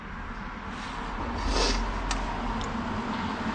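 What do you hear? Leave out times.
Handling sounds at a workbench as a bead of RTV sealant is laid around the bolt holes of a steel differential cover: low rumbling in irregular bursts under a faint steady hum.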